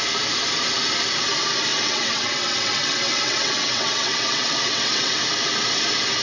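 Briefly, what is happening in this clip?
Water spraying hard and steadily from a hose's trigger spray gun, with a pump running behind it, at a grease-clogged drain line.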